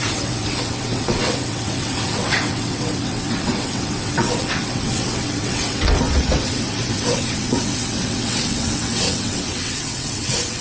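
Diced vegetables sautéing in butter in a skillet, sizzling steadily, with a wooden spatula scraping and knocking against the pan now and then. One louder knock with a dull thud comes about six seconds in.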